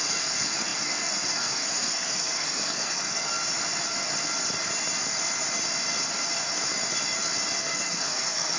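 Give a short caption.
Big sawmill bandsaw cutting a huge slab off a log: a loud, steady mechanical run with a high whistling whine over a dense hiss.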